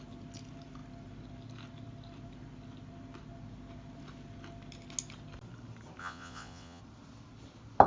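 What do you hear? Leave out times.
Tableware clicks.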